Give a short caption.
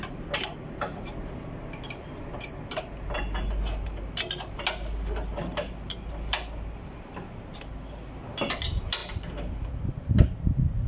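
Scattered metallic clicks and taps of a spanner working bolts on a forklift's exhaust bracket.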